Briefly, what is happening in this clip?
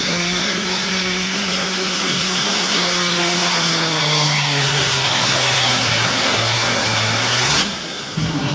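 Turbocharged diesel engine of a red International Harvester Pro Farm pulling tractor at full throttle under sled load, with a steady turbo whistle; the engine note slowly sinks as the sled loads it down.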